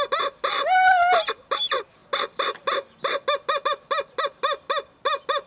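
Rubber chicken toy being squeezed: two long squeals, then a fast run of short squawks at about four a second that stops near the end.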